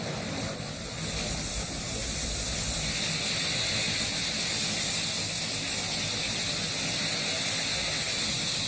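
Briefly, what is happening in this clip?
Steady rushing and splashing of seawater churned by southern right whales jostling at the surface.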